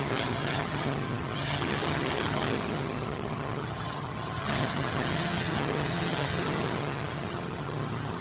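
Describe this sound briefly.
Monster truck's supercharged V8 engine running and revving as the truck drives across the dirt floor.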